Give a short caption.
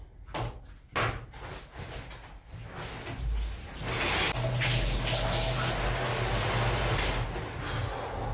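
Shower running in a bathtub.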